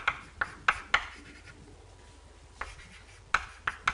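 Chalk writing on a blackboard: a run of short strokes, about five in the first second or so, a pause, then three more near the end.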